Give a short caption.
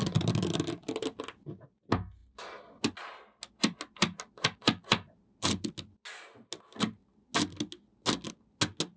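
Small magnetic steel balls clicking and snapping together as they are pressed into place, in quick irregular taps.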